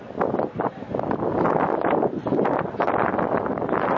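Wind buffeting the microphone on an open football training pitch, with many short irregular knocks and taps running through it.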